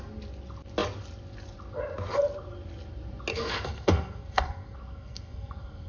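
Steel spoon stirring and tossing noodles in a metal kadai: soft scraping with a few sharp clinks of the spoon against the pan, the loudest a little past three and a half seconds in.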